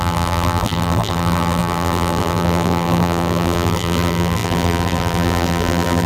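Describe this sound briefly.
A motor vehicle's engine idling, a steady low hum.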